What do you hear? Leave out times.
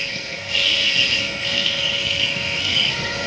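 Wood lathe running with a steady motor hum while a flat chisel scrapes and cuts a spinning wooden spindle.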